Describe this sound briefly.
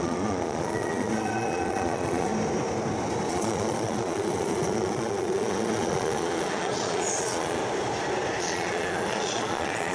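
Six-car NS Sprinter Lighttrain (SLT) electric multiple unit pulling away and accelerating through an underground station. Its traction motors whine in steady climbing tones that step up in pitch, over the rising rumble of the carriages passing.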